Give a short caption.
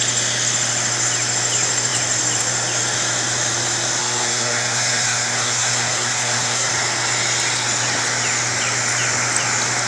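Insects trilling steadily in the background over a steady low hum.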